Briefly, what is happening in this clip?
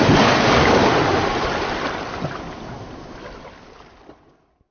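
Ocean waves breaking.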